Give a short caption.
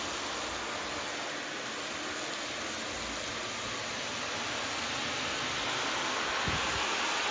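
Shark upright vacuum cleaner running with a steady rushing noise as it vacuums up small scattered debris from a hardwood floor.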